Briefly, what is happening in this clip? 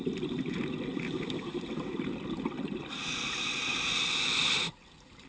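Scuba regulator breathing underwater.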